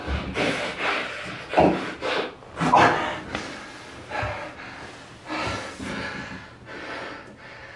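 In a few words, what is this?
human breathing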